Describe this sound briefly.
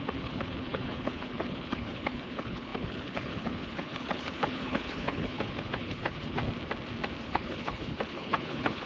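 Steady wind rush and road noise from a camera moving along at running pace, under a low steady hum that drifts slightly up and down in pitch, as from a motor.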